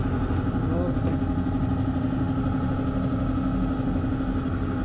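Compressed-air paint-drying blower running steadily as it dries a freshly sprayed test card. A steady hum in the air noise cuts off near the end.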